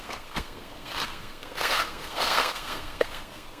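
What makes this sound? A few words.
footsteps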